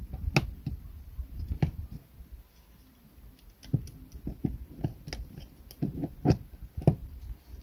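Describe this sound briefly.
Scattered clicks and knocks of a blue mains plug being handled and pushed into a motorhome's outside hook-up socket.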